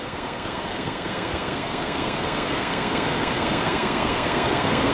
GME / Chermenil - Cornimont, France
Grand-Meix Electricité fait l'acquisition de la centrale de Cherménil en 1995.
19 October 2012, 09:30